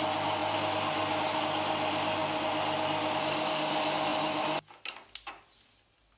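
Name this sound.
power tool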